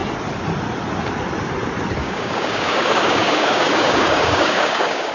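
Steady rushing of a shallow stream running over rocks, louder and brighter from about two and a half seconds in, then cutting off abruptly just before the end.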